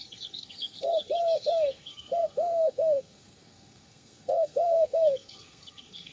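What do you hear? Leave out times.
Spotted doves cooing in short, evenly repeated phrases.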